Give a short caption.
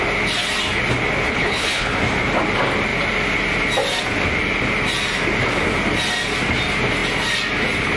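Firewood processor running steadily.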